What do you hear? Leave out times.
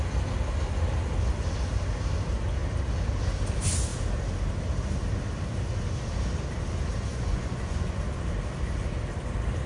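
XPT diesel passenger train passing: a steady low rumble from the power car and carriages running on the rails.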